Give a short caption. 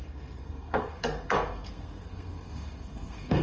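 Knocks from re-upholstering a sofa back with a pneumatic staple gun.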